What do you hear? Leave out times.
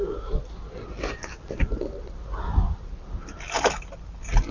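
Scattered clicks, knocks and crinkly rustling from handling inside a car cabin.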